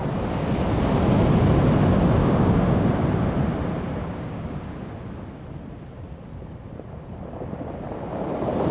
Waves, Rolling stones
Zoom H2n MS+XY
Daren Township, Taitung County, Taiwan, 23 April 2018, 14:43